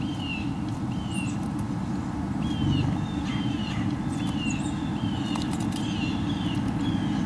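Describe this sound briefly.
A wild songbird singing a long series of short, falling whistled notes.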